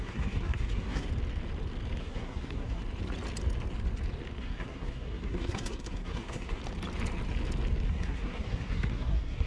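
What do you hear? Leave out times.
Wind buffeting the microphone over the tyres of a mountain bike rolling fast down a dry dirt trail, with scattered rattles and knocks as the bike goes over bumps.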